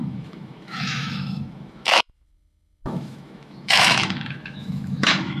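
Small stones and pebbles rattling and clattering into the bed of a plastic toy trailer in several separate bursts, the loudest about three and a half seconds in, with a brief dead-silent gap near the middle.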